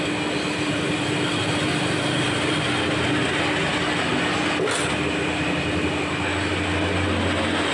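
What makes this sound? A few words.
refrigeration unit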